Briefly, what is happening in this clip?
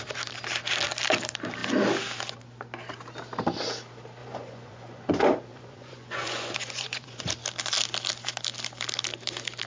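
A sealed cardboard box of trading cards is torn open and its foil card packs handled and ripped open: repeated irregular tearing, crinkling and rustling of foil wrappers and cardboard.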